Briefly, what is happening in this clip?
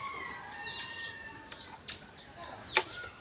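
Chickens calling: a string of short, high peeps that fall sharply in pitch.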